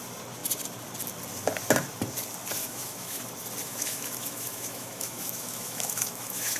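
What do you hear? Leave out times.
Gloved hands working an egg-coated whole fish in flour on a plate: soft rustling and handling with scattered light knocks on the plate, over a steady background hum.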